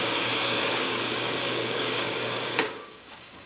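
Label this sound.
food processor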